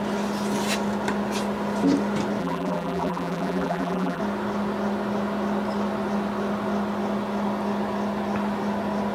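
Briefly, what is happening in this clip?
Steady electrical machine hum throughout, with a few light knocks and clicks from the wooden clock case being handled and turned over.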